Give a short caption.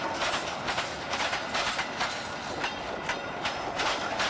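Empty railway flat wagons rolling past close by: their steel wheels clatter over the rail joints and a track crossing in a fast, continuous run of clicks and knocks.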